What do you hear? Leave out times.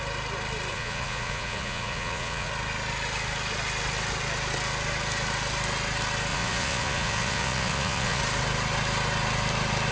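DAKR two-wheel tractor with a front-mounted mower running steadily while cutting tall dry grass, growing louder as it approaches.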